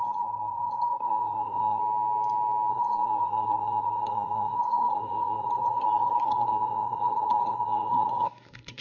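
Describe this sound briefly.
Emergency Alert System alert opening: three short warbling SAME header data bursts, a brief two-tone beep, three more data bursts.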